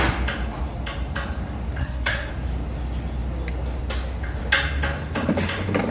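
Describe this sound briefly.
Scattered clicks, clinks and knocks of a metal fuel-system cleaning canister and its brass hose fittings being handled and screwed together, over a steady low hum.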